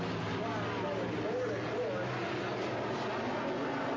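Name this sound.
race car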